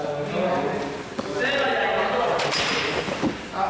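Voices of a group of young men talking in a large, echoing sports hall, with a sharp click about one and a half seconds in and another near the middle.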